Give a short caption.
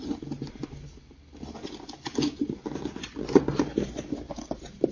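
Cardboard packaging handled by hand: a box and its insert shifted, scraped and knocked in a run of irregular clicks and rubbing.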